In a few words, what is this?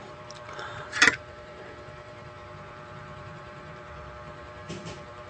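human voice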